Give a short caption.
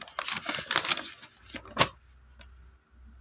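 Sheets of a paper instruction manual being unfolded and handled.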